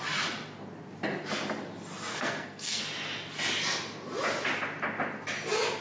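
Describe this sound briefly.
Several coffee cuppers slurping coffee hard off cupping spoons, a quick sucking slurp that sprays the coffee across the palate for tasting.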